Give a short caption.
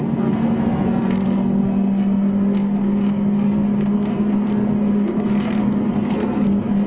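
Volvo B10BLE bus's rear-mounted six-cylinder diesel engine thrashing under way, heard from inside the saloon with the engine cooling fan running.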